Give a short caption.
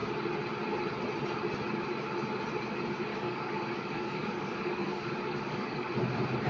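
Steady background hiss with a faint hum and no distinct event.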